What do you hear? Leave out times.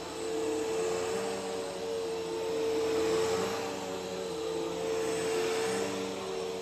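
A Bissell upright vacuum runs over a thick shag rug with a steady hum.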